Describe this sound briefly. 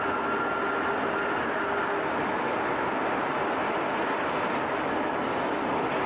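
Interior running noise of a Sapporo Namboku Line 5000-series rubber-tyred subway car under way, with a steady whine that slowly rises in pitch as the train gathers speed.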